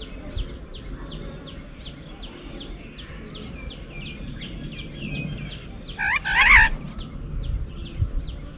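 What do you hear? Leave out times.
Garden birds calling.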